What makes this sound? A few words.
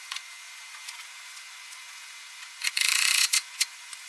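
hammer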